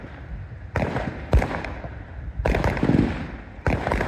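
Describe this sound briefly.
Fireworks being launched from the ground and bursting overhead.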